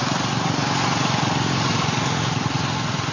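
A low engine rumble, swelling a little through the middle and easing off near the end.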